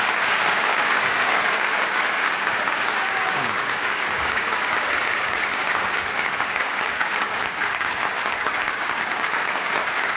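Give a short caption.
Loud, sustained applause from a large audience clapping.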